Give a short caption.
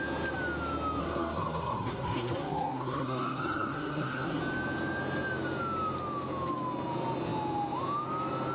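Fire engine siren wailing, heard from inside the truck's cab.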